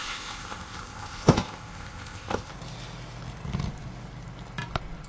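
Beaten egg sizzling in an oiled frying pan while a rolled omelette is turned, with a few sharp clacks of the spatula and pan, the loudest about one and a half seconds in.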